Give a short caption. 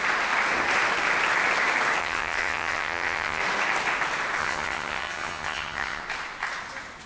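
A concert band's final chord dies away in the hall's reverberation.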